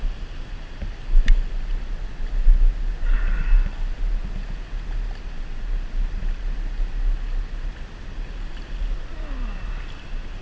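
Low rumble of wind buffeting the microphone over the even hiss of a shallow stream, with one sharp click about a second in.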